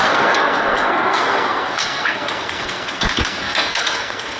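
A loud noisy blast at the start that fades over about a second and a half. It is followed by scattered sharp airsoft gun shots, with a quick cluster about three seconds in.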